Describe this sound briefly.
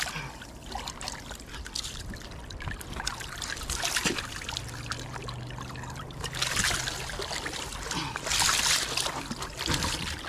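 Water splashing and trickling, with scattered knocks and scrapes from handling in a boat.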